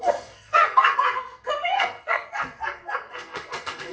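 A woman laughing hard in quick repeated bursts, in a small bathroom.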